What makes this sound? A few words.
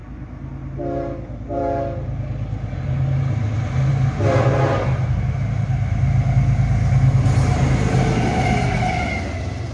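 freight train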